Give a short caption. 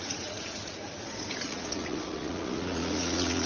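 Small pet birds, budgies and finches, giving short scattered chirps.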